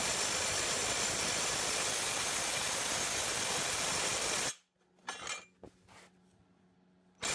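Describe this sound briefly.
Impact wrench running steadily as it drives the forcing screw of a small gear puller, pulling the fan mounting hub off the fan clutch bearing shaft of a Jeep 4.0L A/C bracket.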